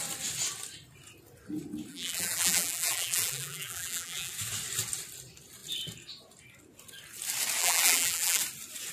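Gloved hand handling marinated raw chicken wings in a bowl: wet squelching of the coated meat and rustling of the plastic glove, in three bouts with short pauses between.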